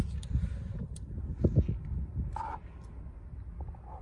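Wind rumbling on a phone microphone, with a few light knocks and clicks from a car's rear door being swung open and the phone being handled in the first half-second and again just before the two-second mark.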